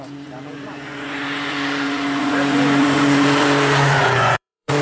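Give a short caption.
BMW E46 rally car's engine at high revs on a tarmac sprint stage, in several short clips joined by abrupt cuts. Each clip grows louder as the car approaches.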